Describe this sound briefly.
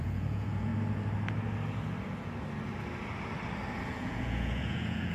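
Road traffic going round a roundabout at low speed: the engines of cars, pickups and trucks, including a semi tractor, running steadily with tyre noise on the pavement.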